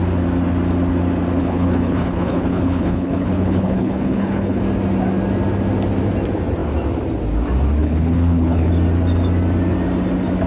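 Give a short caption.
Caterpillar D9T crawler dozer's diesel engine running steadily under load.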